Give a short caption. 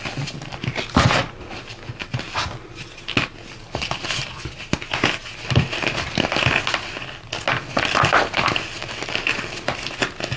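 Hands crumbling and squeezing crispy chunks of gym chalk and cornstarch, and sifting the powder through the fingers. It makes an irregular run of soft crunches and crackles, with sharper crunches now and then.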